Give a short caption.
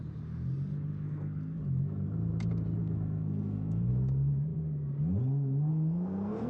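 Nissan GT-R R35's twin-turbo V6 heard from inside the cabin, accelerating hard through the gears: the engine note climbs and drops back at each upshift.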